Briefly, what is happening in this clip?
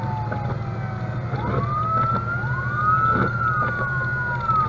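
Fire engine's siren sounding in a repeated cycle: a quick rise in pitch, a short hold at the top.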